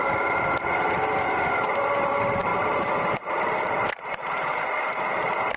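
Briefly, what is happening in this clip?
Yamaha Ténéré 700's parallel-twin engine running at a steady pace while riding a dirt track, heard from a camera mounted on the bike, with many brief dropouts in the sound.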